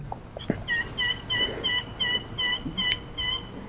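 A bird calling a run of about nine short, evenly spaced notes, about three a second, stopping shortly before the end. There is a single sharp click about three seconds in.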